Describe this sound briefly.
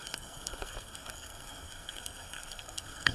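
Scuba diver breathing through a regulator underwater.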